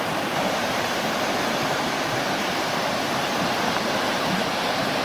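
Shallow river rapids rushing steadily over a rocky bed.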